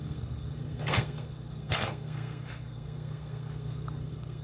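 Printer working: two brief mechanical swishes, the second about a second after the first, over a steady low hum.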